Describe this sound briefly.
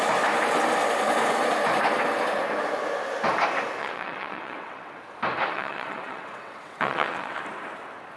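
Impact pile driver hammering piles for a bridge foundation.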